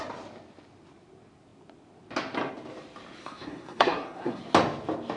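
Sheet-metal cabinet panel being handled and fitted against the cabinet frame: a few short metallic clanks and rattles, the loudest about three and a half and four and a half seconds in.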